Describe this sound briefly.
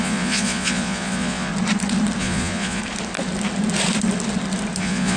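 Campfire crackling, with scattered sharp pops and snaps.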